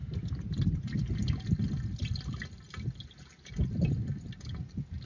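Sea Foam Motor Treatment glugging and gurgling out of its bottle as it is poured into the engine's oil filler neck, with a short lull a little past halfway.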